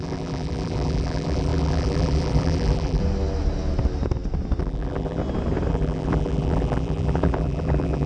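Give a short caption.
Side-by-side UTV engine running under way.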